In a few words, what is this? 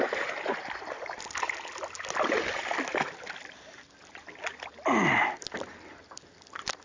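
fish splashing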